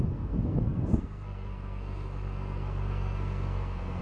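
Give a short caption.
Daewoo Mega 200V wheel loader's diesel engine running steadily as the loader moves and its bucket is raised.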